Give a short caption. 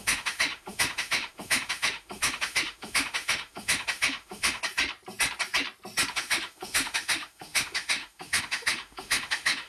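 Briggs & Stratton single-cylinder engine converted to a steam engine, running on compressed air: a steady, quick rhythm of hissing exhaust puffs, one with each stroke.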